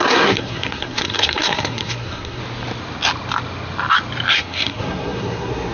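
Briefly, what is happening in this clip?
Cooking at a camp gas stove: crinkling of a plastic food packet and scattered clinks and scrapes of metal utensils on a small stainless pan.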